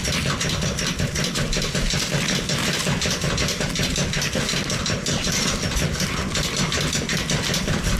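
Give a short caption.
Domestic tom turkeys strutting over dry leaf litter.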